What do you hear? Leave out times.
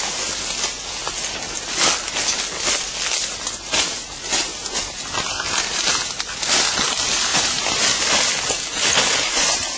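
Leaves, twigs and brush rustling and snapping as people push on foot through dense forest undergrowth.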